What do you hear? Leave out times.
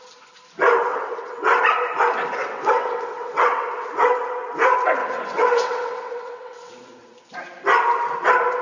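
Dog barking over and over in runs of quick barks with short pauses, echoing off concrete.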